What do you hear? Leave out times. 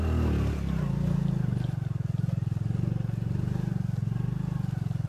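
Small motorcycle engine revving hard and unevenly as it climbs a slippery muddy slope, its pitch rising and falling.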